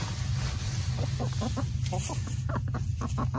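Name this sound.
chicken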